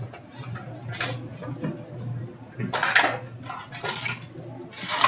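A cardboard box of trading cards being opened and handled: short bursts of cardboard and plastic rustling and scraping, the loudest about two and a half seconds in, over a faint low steady hum.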